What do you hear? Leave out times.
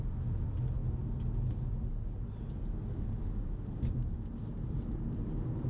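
Audi's engine heard from inside the cabin at racing speed, its note repeatedly climbing as the car accelerates through the gears and dropping back at each shift, over a heavy rumble of road and wind noise.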